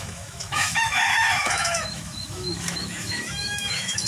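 A rooster crowing once, a call of about a second starting near the one-second mark and falling in pitch at its end, followed by a run of faint high chirps.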